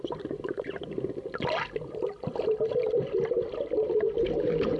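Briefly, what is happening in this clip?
Muffled rushing and gurgling of water around a camera moving underwater in the sea, with many irregular short clicks and knocks.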